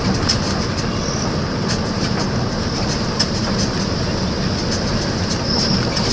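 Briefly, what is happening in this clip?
Steady road and engine noise of a vehicle driving along a paved road, with scattered light clicks and rattles.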